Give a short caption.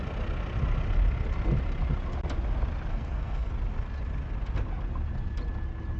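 An engine running under way: a steady low rumble with rushing noise over it and scattered sharp knocks.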